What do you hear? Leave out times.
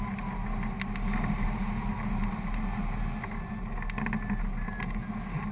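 Steady rush of airflow buffeting the microphone of a camera mounted on a hang glider in flight, mostly a low rumble.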